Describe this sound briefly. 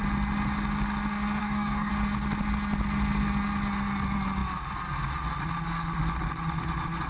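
Comer cadet two-stroke kart engine running flat out, heard from the driver's seat, its pitch dropping as the kart slows for corners and climbing again along the straights.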